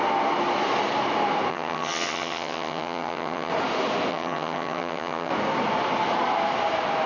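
Subway train running along the platform: a steady, loud rush of wheels and cars on the rails, with a faint tone that slides in pitch. A hiss comes up suddenly about two seconds in.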